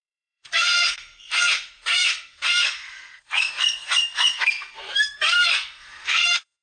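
A yellow-crested white cockatoo calling: about a dozen short squawks over some six seconds, coming fastest in a quick run near the middle.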